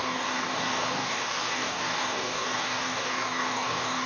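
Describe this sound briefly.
Steady, loud mechanical drone of an indoor pool room's machinery, an even rushing noise with several steady humming tones that does not change.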